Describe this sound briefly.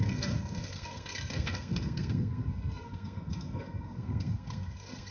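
Farm tractor engine running under load while its stalk chopper shreds dry standing cornstalks, a steady low rumble with scattered crackling.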